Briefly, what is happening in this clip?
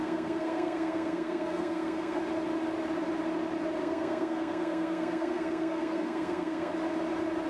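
Onboard machinery of the car ferry MV Salish Eagle running steadily at berth: a loud, unchanging drone with a strong hum.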